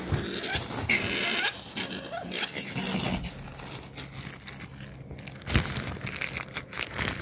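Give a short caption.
Gray fox chewing and crunching food, with irregular crackling and a few short animal calls.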